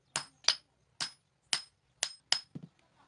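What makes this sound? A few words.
hammer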